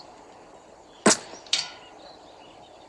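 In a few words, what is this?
clicks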